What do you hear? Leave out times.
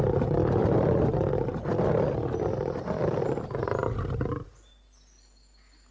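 A lion roaring.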